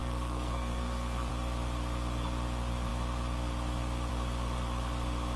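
Steady electrical hum with a faint hiss underneath: the recording setup's background noise, with no other sound.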